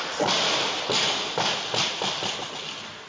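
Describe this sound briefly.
Loaded barbell with rubber bumper plates dropped onto a rubber gym floor.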